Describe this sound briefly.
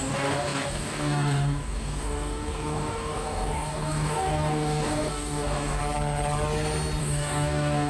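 Align T-Rex 300X electric RC helicopter in flight: the steady beat of the main rotor with a high, thin motor whine. The pitch swells and dips several times as it manoeuvres.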